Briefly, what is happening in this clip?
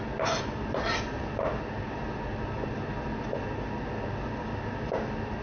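Chef's knife dicing a tomato on a cutting board.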